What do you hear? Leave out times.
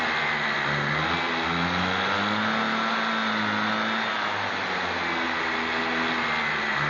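A Piaggio Ciao moped's small two-stroke engine runs with its newly fitted Boxy/Rapido variator.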